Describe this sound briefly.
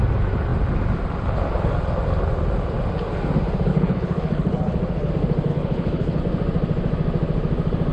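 Yamaha XMAX maxi-scooter's single-cylinder engine running steadily while riding, with road and wind noise throughout.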